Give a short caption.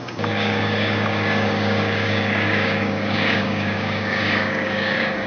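The Rotax 912 flat-four engine and three-blade propeller of a Bush Caddy R-80 floatplane droning steadily in the distance, slowly fading.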